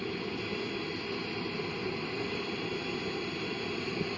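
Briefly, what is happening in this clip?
Twin ATJ-170ti model jet turbines running steadily with the model at a standstill: an even rush with a high steady whine.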